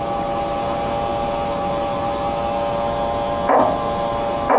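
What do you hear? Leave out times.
Electric motor of a Freeway SA160C mini stand aid's powered leg opening running with a steady hum as the base legs spread apart, worked from the hand control.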